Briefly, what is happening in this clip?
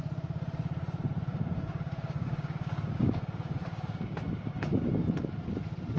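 Engine running steadily at low speed with a rapid, even throb, from the vehicle carrying the camera.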